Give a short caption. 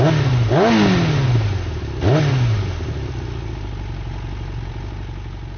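A motorcycle engine is started.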